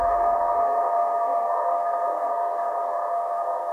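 The final sustained chord of a disco fox dance track ringing out and slowly fading after the last hit, the bass dying away about a second in.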